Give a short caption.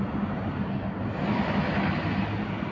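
Road traffic: double-decker buses and cars driving past on a street.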